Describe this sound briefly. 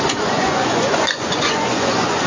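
Stir-frying in a wok: a metal wok spatula scrapes and clanks against the pan over a steady sizzle of frying chicken, cabbage and rice, with many sharp clinks throughout.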